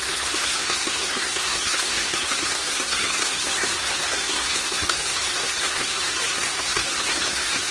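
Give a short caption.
Runoff water trickling off a sandstone ledge and splashing onto the rocks below.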